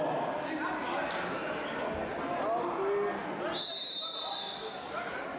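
Referee's whistle blown once, a steady high blast about three and a half seconds in lasting about a second, stopping the action on the mat. It sounds over constant crowd chatter echoing in a large sports hall.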